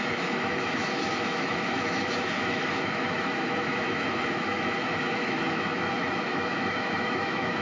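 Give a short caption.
Small lathe running steadily with an even motor hum, while a ring spinning on its mandrel is sanded by hand.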